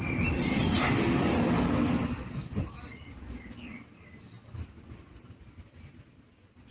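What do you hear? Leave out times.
Clicks and clunks from a combination planer-jointer being set up by hand for thicknessing.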